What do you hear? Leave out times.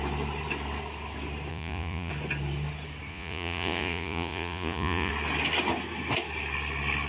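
Komatsu PC200 crawler excavator's diesel engine running steadily under load as the machine digs and swings. Frequent short clanks and knocks sound over it.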